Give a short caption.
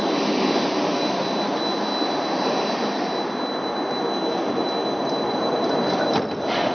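The rail car of Genoa's Via Balbi–Castello public lift running along its curved track, a steady rolling noise with a thin high whine held throughout.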